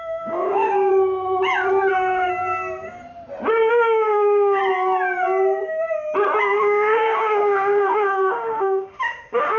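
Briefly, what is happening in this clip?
An Alaskan Malamute and a Siberian Husky howling together: long, wavering howls at different pitches that overlap, with short breaks between them.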